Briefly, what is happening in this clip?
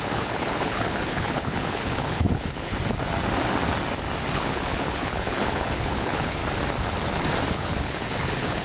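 Heavy rain pouring steadily onto a flooded street, with the rain splashing into standing water.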